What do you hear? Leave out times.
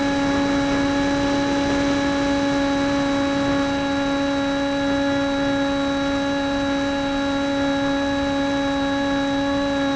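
Profile Draken radio-controlled model airplane in flight, its motor and propeller running with a steady high whine at constant throttle, over a constant rush of air, heard from a camera mounted on the airframe.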